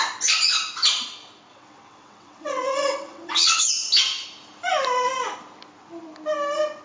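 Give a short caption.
A young macaque crying in its distress calls: repeated high, wavering cries in bursts.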